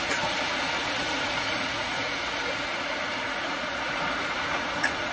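Steady hiss and sizzle of pork broth ladled into a hot stainless pan of kale. A few sharp clinks, one near the start and two about five seconds in, as the metal ladle knocks the pan.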